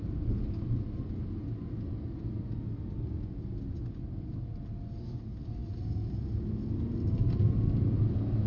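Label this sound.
car engine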